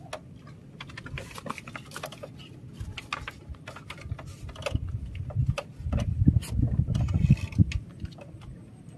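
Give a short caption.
Fishing tackle being handled: scattered light clicks and taps.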